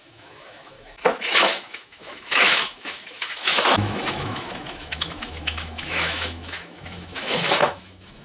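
Plastic covering being torn and peeled off wooden broom handles, in several short tearing pulls, with a knock about three and a half seconds in.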